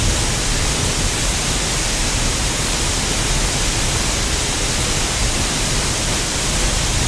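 Steady, even rush of a waterfall's falling water.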